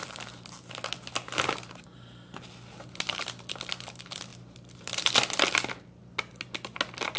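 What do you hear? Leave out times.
Plastic wrapper of a packaged green tea cake crinkling and rustling in repeated bursts as it is pulled and torn open by hand.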